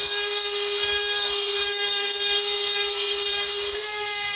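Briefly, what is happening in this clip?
Dremel 3000 rotary tool running at full speed with a tungsten carbide burr, grinding rough spots out of an engine cylinder's exhaust port: a steady high whine that dips slightly in pitch now and then as the bit bites into the metal.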